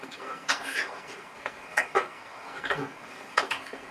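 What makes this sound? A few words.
hands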